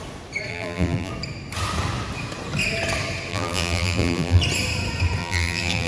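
Court shoes squeaking and feet landing on an indoor badminton court as a doubles rally gets under way, with a sharp racket hit on the shuttlecock.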